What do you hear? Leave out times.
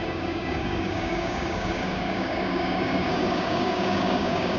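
Propane torch burner firing into a small firebrick forge with a steady rushing roar, heating a steel sword blade for forging.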